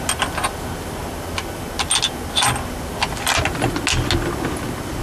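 Light, sharp metallic clicks and clinks from handling, about a dozen scattered over a few seconds, the sharpest a little past the middle. No shot is fired.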